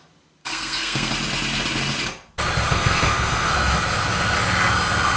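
Handheld power drill running as it bores into a textured ceiling, in two runs: one starting sharply about half a second in and lasting nearly two seconds, then a longer one of about three seconds.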